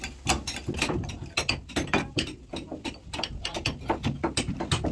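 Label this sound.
hand tools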